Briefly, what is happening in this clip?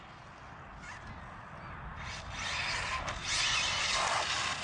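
Radio-controlled car driving on asphalt.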